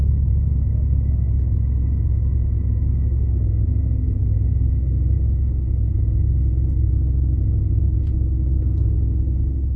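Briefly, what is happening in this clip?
Bentley Continental GT W12's twin-turbo 6.0-litre W12 engine idling, a steady low rumble heard from inside the cabin.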